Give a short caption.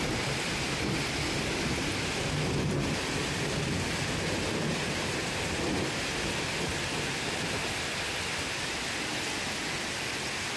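Heavy rain pouring down steadily, with water streaming off the roof eaves.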